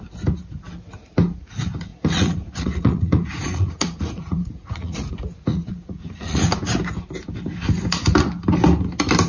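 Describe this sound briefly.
Culinare MagiCan manual can opener cranked around the rim of a steel can: its gear and stainless steel cutting wheel grinding and scraping with irregular clicks as it cuts the lid free.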